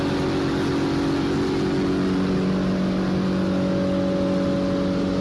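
Fish feed plant machinery running: a loud, steady mechanical drone with several steady humming tones, and a lower hum joining about one and a half seconds in.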